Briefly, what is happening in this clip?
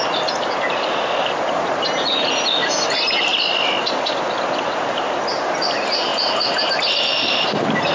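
Outdoor marsh ambience.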